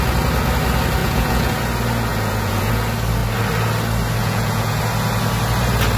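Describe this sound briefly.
Two tractors' diesel engines, one of them a Massey Ferguson 1035 DI, running steadily under load as they pull in opposite directions on a motorcycle clamped between them.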